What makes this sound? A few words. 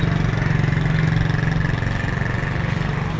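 motorcycle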